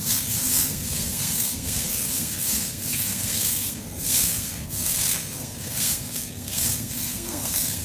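Grass brooms sweeping a concrete rooftop, with swishing strokes about twice a second.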